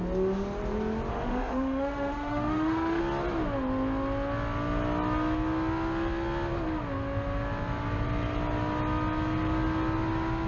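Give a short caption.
Race-prepared Lamborghini Gallardo's V10 engine, heard from inside the cabin, pulling hard under acceleration.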